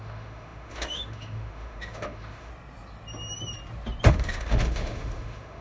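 A few knocks and a loud thump a little past the middle, with a short high chirp just before the thump and a fainter click earlier, over a low steady hum.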